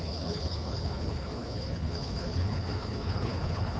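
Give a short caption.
City tram passing close by on street rails: a steady low rumble from its wheels and running gear.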